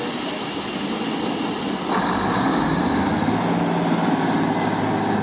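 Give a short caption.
Class 153 diesel multiple unit's underfloor diesel engine running steadily as the train moves along the platform.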